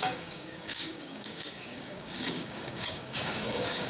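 Hand vegetable peeler scraping the skin off a daikon radish in short, quick strokes, roughly two a second and unevenly spaced.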